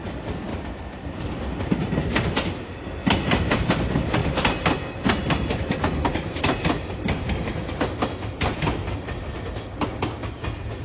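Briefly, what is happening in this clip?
A train running past, its wheels clacking over rail joints in runs of rapid clicks.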